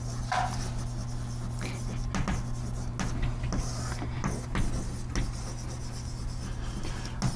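Chalk writing on a blackboard: faint, scattered taps and short scratches of the chalk against the board, over a steady low electrical hum.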